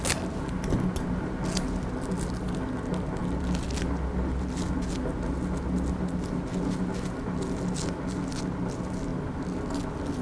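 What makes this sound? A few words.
plastic wrap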